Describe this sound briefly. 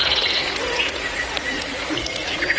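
Recorded jungle ambience: a chorus of many birds calling, with short whistles, chirps and rapid trills overlapping, over a steady background hiss. A louder falling call opens it.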